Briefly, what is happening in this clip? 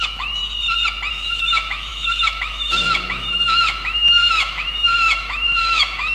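Peregrine falcon calling.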